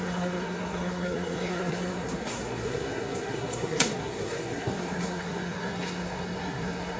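Steady hum of the M7 railcar's onboard equipment, with a sharp click about four seconds in as the plastic toilet lid is lowered shut and a smaller click just after.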